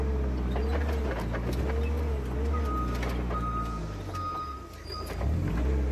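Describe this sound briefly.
Forklift at work: its motor hum repeatedly rises and falls in pitch as it moves and lifts.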